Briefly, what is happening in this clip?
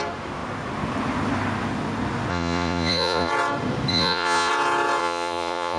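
BL class diesel-electric freight locomotive sounding its multi-note horn.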